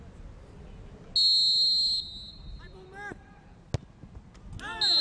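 Referee's whistle blown once, about one and a half seconds in, to start the penalty. A couple of seconds later comes a single sharp thud of the ball being kicked. Shouts follow, with a second whistle blast near the end as the penalty goes in.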